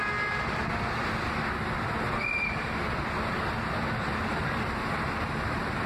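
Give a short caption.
Steady rumble and wind noise in the open air as a subway train approaches from a distance.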